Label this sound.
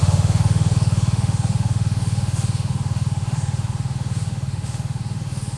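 engine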